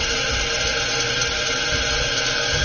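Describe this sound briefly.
Toilet fill valve in a Kohler Cimarron tank running as the tank refills: a steady rush of water with faint whistling tones.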